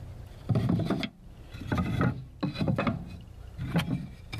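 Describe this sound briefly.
Wooden top bars of a top-bar beehive being moved and set back in place, knocking and rubbing against each other and the hive body.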